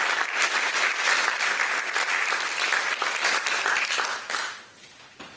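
Audience applauding at the end of a talk, the clapping dying away about five seconds in.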